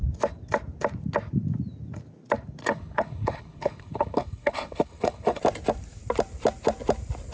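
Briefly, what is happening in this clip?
Chef's knife chopping garlic cloves on a wooden cutting board.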